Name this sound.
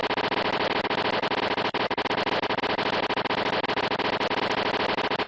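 noise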